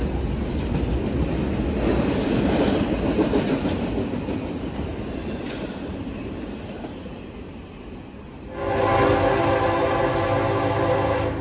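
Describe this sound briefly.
A double-stack container freight train rolling past close by.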